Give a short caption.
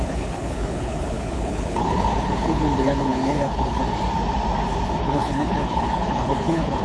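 Steady rumble of a metro train in motion, heard from inside the rail car.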